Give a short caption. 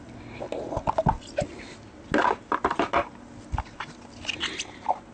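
Gloved hands opening a Panini National Treasures card box and handling the box and the card inside. Scattered clicks, taps and scuffs of cardboard and plastic.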